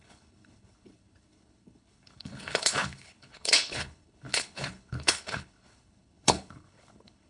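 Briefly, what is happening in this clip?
Fingers poking and squeezing a thick, creamy slime, giving short, sharp pops and squelches at an irregular pace.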